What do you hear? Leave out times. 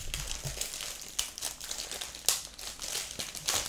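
Clear plastic wrapping crinkling and crackling as it is peeled off a hardcover notebook.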